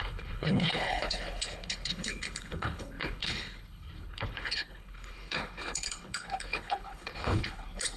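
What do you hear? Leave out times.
Irregular clicks, knocks and light clatter of small metal engine parts, a Lombardini engine's throttle-control housing and its lever, being handled, turned and fitted by hand.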